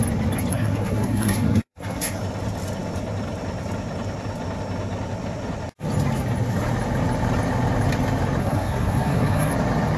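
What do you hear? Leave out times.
Cab interior of a Daewoo goods truck on the move: the diesel engine running steadily at road speed with tyre and road noise.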